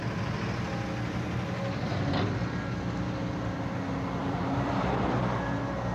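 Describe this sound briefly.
Caterpillar hydraulic excavator's diesel engine running steadily, swelling at times under hydraulic load as it digs and swings buckets of soil into a dump truck. Several sharp knocks come from the bucket and falling earth.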